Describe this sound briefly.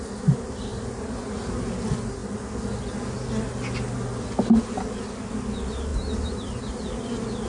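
Swarm of honey bees buzzing steadily around open hives while frames are handled.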